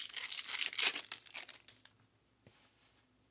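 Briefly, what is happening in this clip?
Foil wrappers of Topps Cosmic Chrome baseball card packs being torn open and crinkled by hand.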